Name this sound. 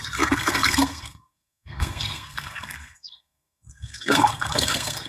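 pouring water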